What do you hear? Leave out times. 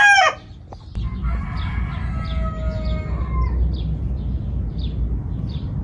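Black Rhineland roosters crowing.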